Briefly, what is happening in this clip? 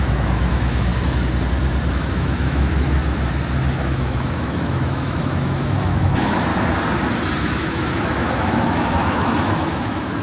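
Road traffic on a wet street.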